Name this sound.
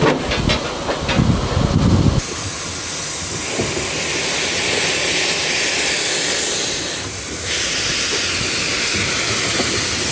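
steam locomotive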